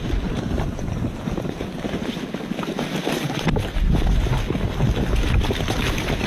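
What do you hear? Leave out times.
Wind rumbling on the microphone.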